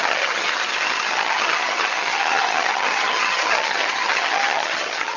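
A crowd applauding steadily, with scattered shouts rising and falling over the clapping.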